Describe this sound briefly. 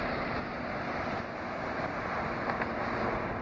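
Airbus A380-841's four Rolls-Royce Trent 900 turbofans on final approach, passing low overhead.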